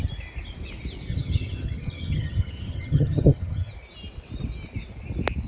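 Several songbirds chirping and singing in quick overlapping phrases, over gusts of storm wind buffeting the microphone, the strongest gust about three seconds in. A single sharp click near the end.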